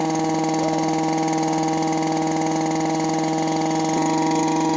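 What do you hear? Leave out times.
Stihl BT 230 earth auger's two-stroke engine running at high revs as the auger bores into soil.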